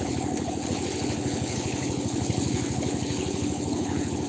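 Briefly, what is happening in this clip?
A small engine running steadily at constant speed, a continuous drone with a rapid even pulse.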